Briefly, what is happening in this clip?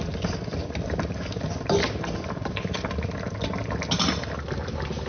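Pork bones in sauce being stirred in a carbon-steel wok with a wooden spatula, with scattered sharp knocks and clinks of the spatula and metal lid against the pan, over the steady bubbling of the simmering sauce.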